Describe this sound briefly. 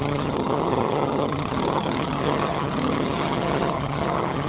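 Sport quad (ATV) engine heard from the rider's own machine, running hard with the revs rising and falling as it is ridden along a sand track.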